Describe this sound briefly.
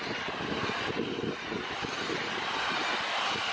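Freight train of container and trailer wagons behind an electric locomotive passing close by at speed: a loud, steady noise of wheels on rail.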